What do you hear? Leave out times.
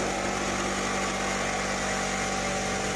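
Electric soybean grinder running steadily, its motor humming as it grinds soaked soybeans into a slurry for tofu, with the slurry pouring from its spout into a basin.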